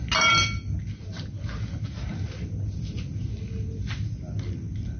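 A steady high trill of night insects such as crickets, with a few faint clicks. About half a second in comes one short, sharp, high-pitched sound, the loudest thing heard.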